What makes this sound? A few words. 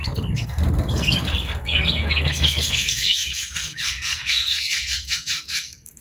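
budgerigar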